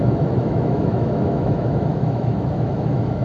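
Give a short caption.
Automatic gantry car wash machine working over the car, heard from inside the cabin: a steady drone of motors and water that stays level throughout.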